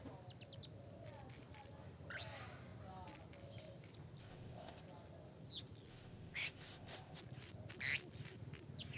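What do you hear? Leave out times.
Male blue-crowned hanging parrot (serindit) calling: very high, shrill chirps given in quick bursts of several notes, repeated again and again with short pauses between.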